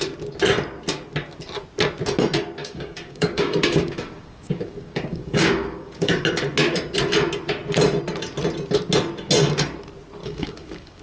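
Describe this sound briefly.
Irregular clinks, knocks and rattles of a metal mesh cart basket and its bolts being handled and fitted together during assembly.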